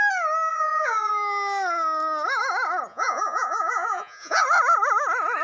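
A boy imitating a dog's howl: a long high howl that steps down in pitch, then a warbling howl that wavers quickly up and down, about four wobbles a second, with a short break just after four seconds.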